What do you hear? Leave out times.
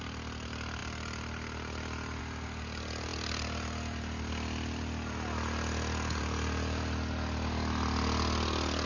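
A modified John Deere riding lawn mower's exposed engine running loudly.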